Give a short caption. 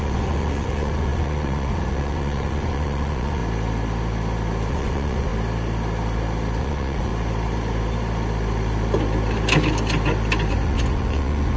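Caterpillar 306 mini excavator's Mitsubishi 4M40 four-cylinder diesel running steadily while the machine tracks and works its hydraulics.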